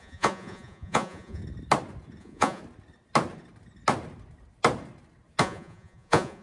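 Hammer blows, ten at an even pace of about three every two seconds, each sharp strike ringing briefly before the next.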